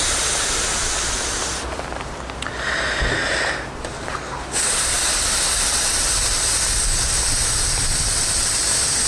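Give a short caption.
A man blowing long, full breaths by mouth into the inflation valve of an inflatable down-free insulated vest: a steady airy hiss of breath rushing into the valve. There are three long blows.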